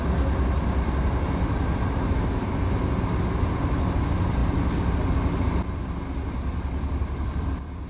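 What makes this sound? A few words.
truck engine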